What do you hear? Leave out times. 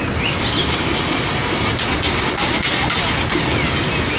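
Outdoor background of insects chirring steadily, with scattered light knocks and clicks.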